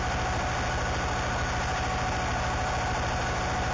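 Harsh noise wall: dense, heavily distorted static at full loudness that does not change. A fast throbbing low end and a few steady tones are held through it.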